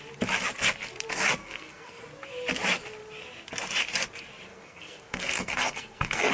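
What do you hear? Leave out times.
Scattered scraping and rustling of paint being worked onto a canvas.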